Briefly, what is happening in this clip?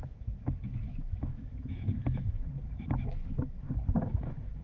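Kayak being paddled with a double-bladed paddle.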